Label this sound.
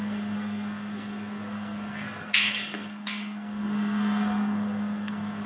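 electrical hum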